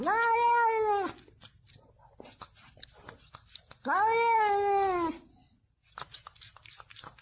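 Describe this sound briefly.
Domestic cat meowing.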